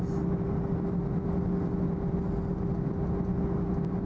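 Steady cabin rumble inside an Airbus A320 taxiing after landing, with a low hum and a higher steady tone held over it.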